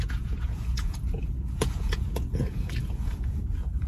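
A person chewing and biting into potato wedges close to the microphone: faint scattered mouth clicks and smacks, one sharper click about two seconds in, over a low steady hum.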